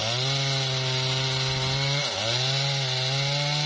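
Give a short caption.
Stihl chainsaw cutting through a mahogany log. The engine pulls down under load into a lower, wavering note as the chain bites.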